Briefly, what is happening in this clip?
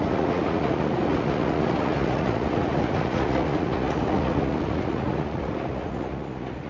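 A Chicago 'L' train passing on the elevated track, its wheels running on the rails.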